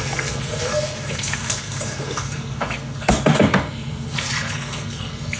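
Water poured from an electric kettle splashing into a plastic baby bathtub already holding water, then a hand swishing through the water. A short cluster of louder knocks comes a little past halfway.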